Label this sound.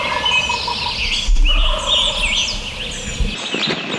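turkey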